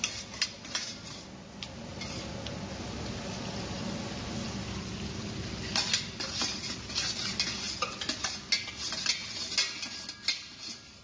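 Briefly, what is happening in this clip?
Chopped onion, garlic and carrot sizzling in oil in a steel pot while a metal spoon stirs them, scraping and clicking against the pot again and again.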